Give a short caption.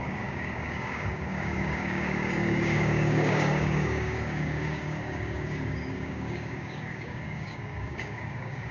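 Loaded dump truck's diesel engine running as the truck reverses over a dirt site.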